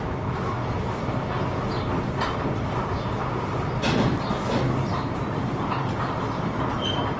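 Barn cleaner gutter chain with its paddles running steadily along the manure gutter, a continuous mechanical rattle with scattered clicks and a louder knock about four seconds in.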